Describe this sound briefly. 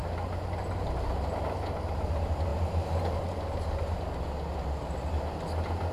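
Heavy diesel earthmoving machinery running steadily: a continuous low engine drone with a rough mid-range noise and no clear changes in speed.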